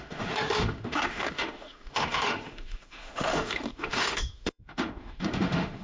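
A series of irregular clinks and knocks of hard objects striking one another, with one sharp knock a little past four seconds in.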